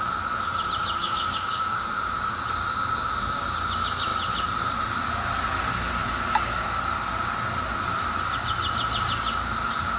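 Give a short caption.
Steady chorus of Brood X periodical cicadas, a continuous droning hum at one pitch.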